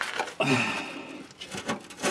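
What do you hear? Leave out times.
Rusted exhaust muffler and pipe being worked by hand under a van: scattered scrapes and knocks of corroded metal against the hanger.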